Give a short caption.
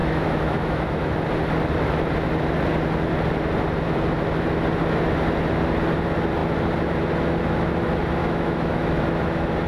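Light propeller aircraft's engine running at a constant setting: an even, unbroken drone with a steady low hum that holds one pitch.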